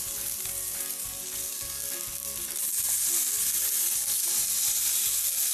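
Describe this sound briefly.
Chunks of stew meat sizzling as they fry in a frying pan over a wood campfire, stirred with chopsticks.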